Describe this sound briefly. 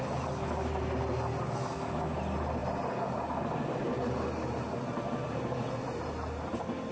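Glacier Express train's metre-gauge panorama coaches passing close by on a curve, steel wheels running over the rails with a steady noise and some squeal from the curved track.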